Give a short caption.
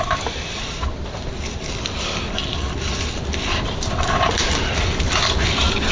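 Knife slicing and scraping along a wooden cutting board as the skin is cut off a yellowfin tuna loin.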